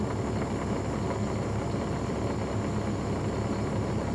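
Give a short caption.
Caterpillar C13 ACERT diesel engine of a 2009 NABI 40-foot transit bus, heard from on board, running steadily at an unchanging pitch with its engine fans off.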